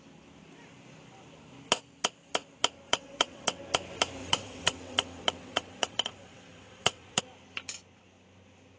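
Hand hammer striking a steel knife blade, forged from a bearing race, on a steel post anvil: a run of about twenty ringing blows at roughly three a second, then a few more near the end. A steady low hum runs underneath.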